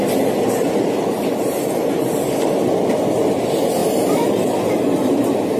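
Passenger train of old ICF coaches rolling into the platform as it arrives: a steady rolling noise with a few faint clicks.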